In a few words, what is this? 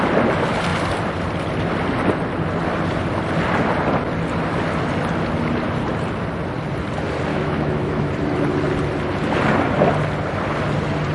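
ship engine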